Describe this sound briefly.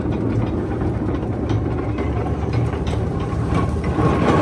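Sugarcane juice crusher running, its belt-driven flywheel, open gears and rollers clattering steadily.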